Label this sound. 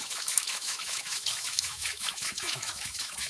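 sheep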